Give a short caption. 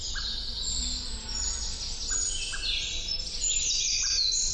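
Several woodland songbirds singing and calling at once, with overlapping trills and rapid runs of repeated notes, over a steady low rumble.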